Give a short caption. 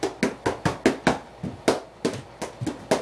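Boxing gloves smacking focus mitts in rapid combinations, several sharp slaps to a run.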